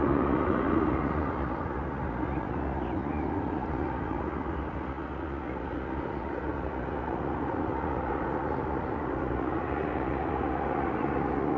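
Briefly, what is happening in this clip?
Boeing 737-800's CFM56-7B jet engines rumbling as the airliner rolls out along the runway after landing.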